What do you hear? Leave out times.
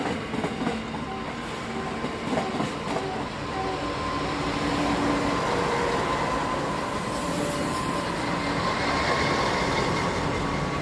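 Wheels of a container freight train clacking over the rail joints.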